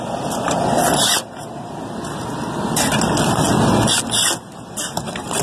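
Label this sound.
impact driver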